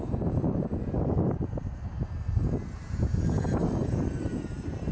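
Wind buffeting the microphone in gusts, with the faint, high whine of the UMX Sbach 342's small electric motor and propeller rising and falling in pitch as the throttle changes.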